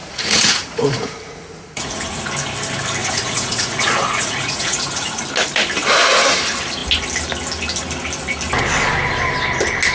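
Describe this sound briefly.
Tap water running into a bathroom sink, with splashing as hands wash a face. Before it come a few separate short sounds.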